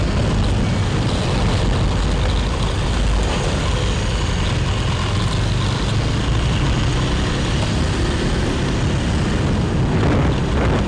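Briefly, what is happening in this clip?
Motorbike riding through city traffic: a steady low engine and road rumble with wind buffeting the microphone.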